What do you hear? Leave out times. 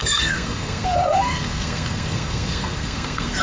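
Young kittens mewing: many short, high calls that rise and fall in pitch, one after another with brief gaps, some overlapping.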